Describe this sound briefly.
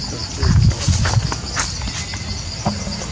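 Steady high-pitched chorus of insects, finely pulsing.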